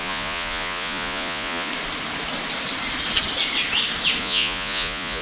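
Woodland birds singing over a steady outdoor hiss, with a run of quick falling notes a little past halfway.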